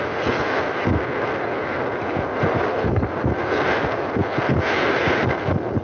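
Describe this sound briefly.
Wind rushing and buffeting across the phone microphone as the open-top jeep drives along.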